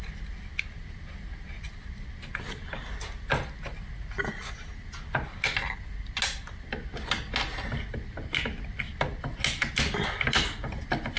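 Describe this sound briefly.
Scattered clicks, taps and rubbing of a new plastic worm-gear housing being handled and pressed into place against a garage door opener's frame.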